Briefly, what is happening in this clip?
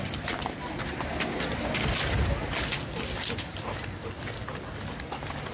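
Footsteps and handling clicks of someone walking outdoors with a handheld camera.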